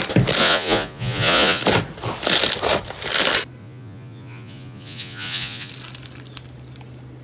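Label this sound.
slime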